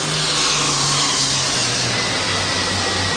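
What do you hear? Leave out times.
John Deere 5020 super farm pulling tractor's diesel engine running flat out as it drags the weight-transfer sled, loud and steady.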